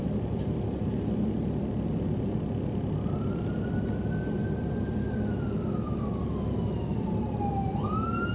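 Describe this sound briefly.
Steady running noise of a 2021 New Flyer XDE40 Xcelsior hybrid bus.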